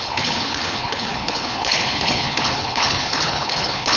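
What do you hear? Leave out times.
Jump rope slapping a hardwood floor on each turn, a fast, even rhythm of taps that keeps going steadily.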